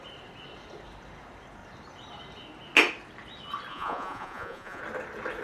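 A single sharp clink of the ceramic teapot about halfway through, then hot tea pouring from the teapot into a glass mug.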